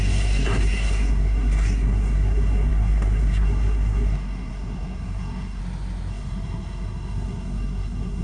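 Electric hydraulic pump motor of a PH-516 dump hoist whining steadily, then a click about half a second in as it shuts off and the whine winds down. A low rumble carries on, dropping to a quieter level about four seconds in.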